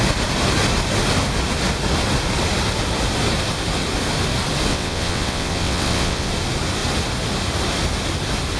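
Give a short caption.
Steady, heavy rush of floodwater blasting out of the North Hartland Dam's outlet into the tailrace, the flood-control dam draining strong at high release.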